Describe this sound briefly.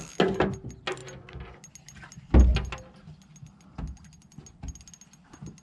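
Spinning reel being cranked in short spells as a hooked panfish is reeled in, its gears giving a thin high whine.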